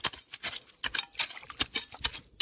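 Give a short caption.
Scattered, irregular sharp clicks and knocks of stones and rock fragments being handled and dug at.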